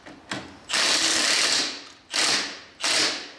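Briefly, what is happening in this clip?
Cordless impact driver run in bursts, fastening a new steering wheel onto a garden tractor's steering shaft.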